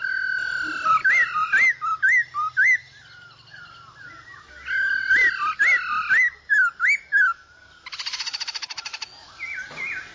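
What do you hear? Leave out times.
Black-throated laughingthrush singing: loud bursts of quick, rising whistled notes, repeated many times with short pauses between, and a harsh rasping call late on.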